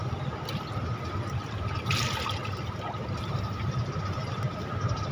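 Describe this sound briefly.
Swimming-pool water sloshing and lapping at the pool edge.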